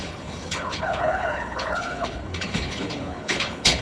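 A rooster crows once, from about a second in, for roughly a second and a half. Steel shelving parts clank and knock several times, the loudest knock near the end.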